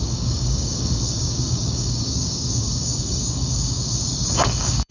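A golf club strikes the ball once about four and a half seconds in: a single sharp crack, the loudest sound. Under it, a steady high-pitched insect chorus.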